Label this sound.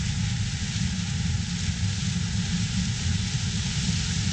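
machinery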